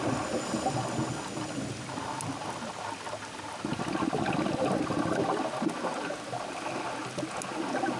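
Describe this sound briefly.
Underwater bubbling rumble from a scuba diver's exhaled breath.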